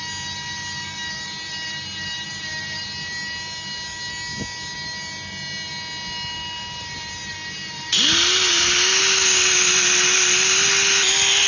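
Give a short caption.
Handheld powered polishing tool running against a steel mold cavity: a loud, steady hiss with a motor tone.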